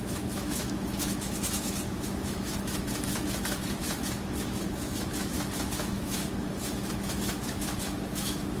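A plastic seasoning shaker being shaken over a raw chicken, its dry granules pattering in soft, rapid ticks, over a steady low hum.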